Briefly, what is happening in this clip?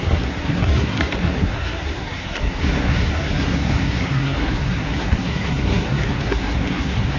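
Steady rain falling.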